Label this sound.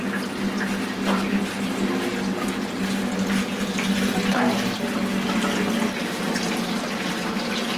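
water tap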